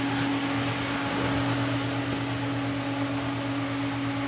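Steady machine hum: a constant low drone over an even hiss, the room tone of a working shop.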